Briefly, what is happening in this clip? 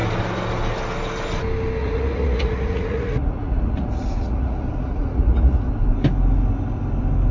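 Tractor diesel engine running steadily, heard from inside the cab while the loader works.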